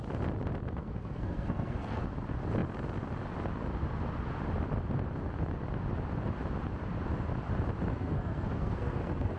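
Car driving along a city road: a steady low rumble of road noise with wind noise on the microphone.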